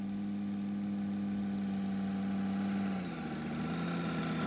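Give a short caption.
The SP-250-X engine (a Moki 250cc five-cylinder radial with planetary reduction gear) of a quarter-scale Sea Fury model runs at low throttle, turning a large five-blade propeller.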